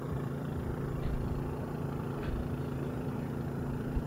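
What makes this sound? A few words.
engine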